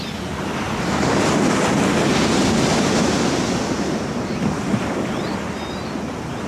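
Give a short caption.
Ocean surf washing in slow swells.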